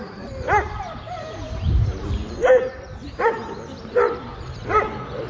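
A dog barking: about seven short, high barks, three quickly at first and then four more after a pause of nearly two seconds.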